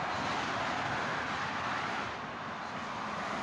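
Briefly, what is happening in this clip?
Motorway traffic passing below: steady tyre and engine noise from cars and lorries.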